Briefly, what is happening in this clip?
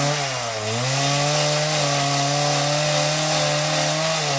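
Chainsaw cutting through a wooden board at high speed.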